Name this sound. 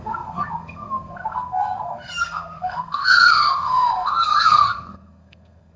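magpie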